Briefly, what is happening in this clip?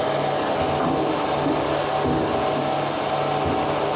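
Small engine running steadily at constant speed, typical of a portable generator, with a few light metal knocks from the spit rod being handled.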